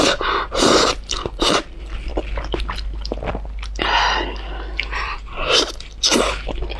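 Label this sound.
eating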